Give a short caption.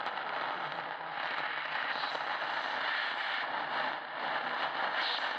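Tecsun PL-680 portable radio's speaker giving the hiss and crackle of weak medium-wave AM reception as the dial is tuned from 580 up through 585 to 600 kHz, the audio not muting while tuning.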